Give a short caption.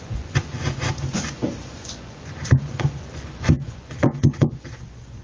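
Hands handling a small paper tube and a nail on a sheet of paper: irregular taps and clicks.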